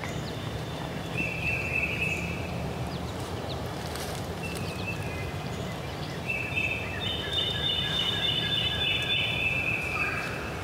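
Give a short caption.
Bird calls outdoors.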